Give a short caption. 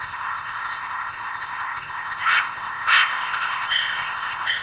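HO-scale model freight train, a diesel locomotive pulling freight cars, rolling steadily along the track with a continuous wheel-on-rail clatter and a faint steady hum.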